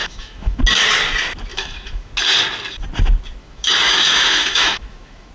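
Scrap metal thrown into a steel roll-off dumpster, crashing and clattering four times at uneven intervals.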